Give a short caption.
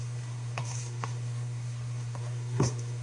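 Scattered small clicks and knocks of a plastic solar garden light's cap and housing being handled and fitted together.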